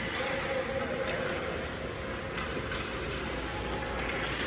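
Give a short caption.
Ice hockey practice on an indoor rink: a steady scraping hiss of skates on the ice, with scattered sharp clacks of sticks striking pucks.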